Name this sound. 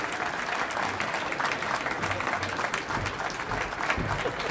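applause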